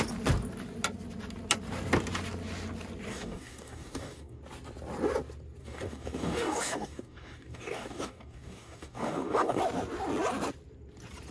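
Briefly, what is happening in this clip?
Zippers being pulled and nylon carry bags handled, with rustling, scraping and bumps.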